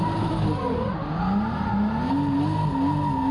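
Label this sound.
drift car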